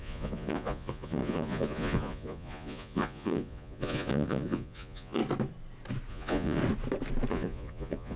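Cardboard boxes being lifted out of a cardboard shipping case and set down on a table: irregular light knocks, taps and scrapes of cardboard on cardboard.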